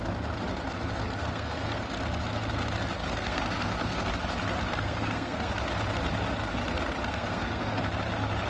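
Nitromethane-burning supercharged V8 Funny Car engines idling in a loud, steady rumble after their burnouts, with a voice near the end.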